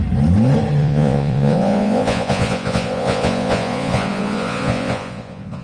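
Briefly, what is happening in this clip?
A sports sedan's engine revving hard as the car accelerates away, its pitch climbing and dropping back several times through gear changes.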